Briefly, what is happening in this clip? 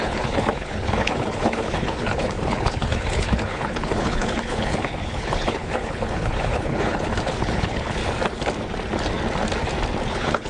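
Mountain bike ridden fast along a dirt singletrack: a steady rush of tyre noise and wind on the microphone, with frequent small knocks and rattles from the bike going over the ground.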